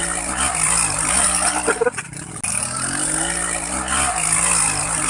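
Small motorcycle engine revving up and down under load as it climbs a muddy slope, its pitch rising and falling unevenly, with a short rattle about one and a half seconds in.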